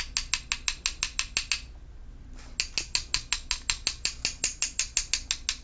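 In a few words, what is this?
paintbrush tapping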